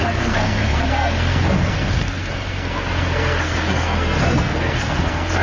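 A jeep's engine running with a steady low hum, heard from inside the cabin while driving. Light rattles and street voices sound over it.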